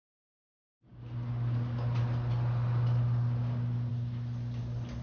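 A car engine starts to be heard about a second in and runs at a steady speed with an even, constant drone.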